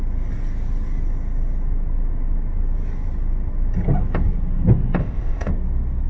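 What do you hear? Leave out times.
Steady low rumble of idling traffic heard from inside a car waiting at a red light.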